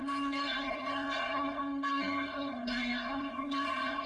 vianden, trinitarier church, bells
At the bellroof - a second recording of the same church bells - this time with OKM headphone microphones.
Vianden, Trinitarier-Kirche, Glocken
Im Glockendach der Kirche. Das Klicken des elektrischen Schalters, dann die Glocken der Trinitarier-Kirche.
Vianden, église de la Sainte-Trinité, cloches
A l’intérieur du clocher de l’église. Le cliquetis du panneau de contrôle électrique puis les cloches de l’église de la Sainte-Trin
Project - Klangraum Our - topographic field recordings, sound objects and social ambiences